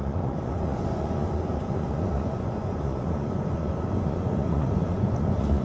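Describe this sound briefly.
Heavy truck's engine and tyre noise heard from inside the cab while driving at steady speed: a continuous low drone, with a few brief faint clicks or rattles now and then.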